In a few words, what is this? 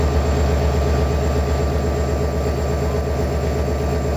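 diesel train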